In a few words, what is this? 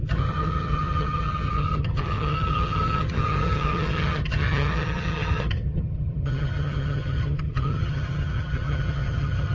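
winch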